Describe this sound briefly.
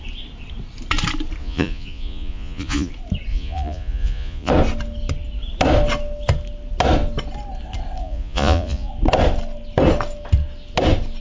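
A cleaver cutting through deep-fried, crispy-skinned pork belly on a wooden chopping block: crunching cuts and knocks of the blade on the board.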